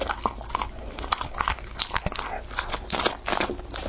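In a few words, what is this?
dog chewing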